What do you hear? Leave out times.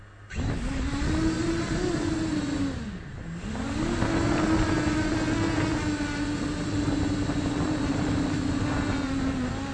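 Brushless motors and three-blade 6-inch propellers of a small quadcopter running on a 3S battery in flight, a loud steady buzzing whine.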